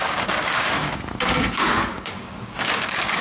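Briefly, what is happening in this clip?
Clear plastic wrapping crinkling and rustling in irregular bursts as it is pulled off a printed circuit board by hand.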